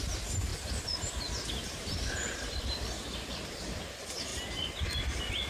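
Small birds chirping now and then over a low, gusty rumble of wind on the microphone, which swells again about four and a half seconds in.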